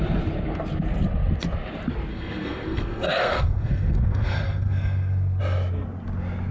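A rock climber breathing hard, a series of heavy gasping exhales, with one sharp click just under one and a half seconds in.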